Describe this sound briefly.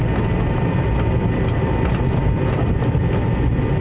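Cabin noise inside a McDonnell Douglas airliner rolling on the ground just after landing: a steady, heavy rumble from the wheels and airframe with the engines' steady whine over it, and frequent small knocks and rattles.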